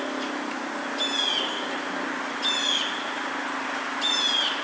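An animal calling four times, about a second and a half apart: each call is short, high and slides downward. A faint steady low hum runs underneath.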